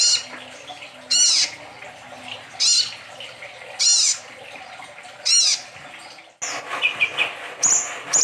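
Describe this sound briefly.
Kolibri ninja sunbird singing actively (gacor) in its cage: a series of sharp, high chirps.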